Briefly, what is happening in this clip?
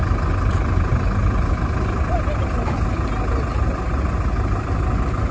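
Fire trucks queued in a slow convoy, their engines idling with a steady, even rumble.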